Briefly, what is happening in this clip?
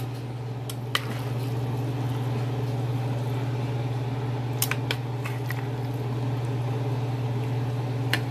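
Metal tongs clicking now and then against a glass bowl and a ceramic plate as noodles are lifted and served, over a steady low hum.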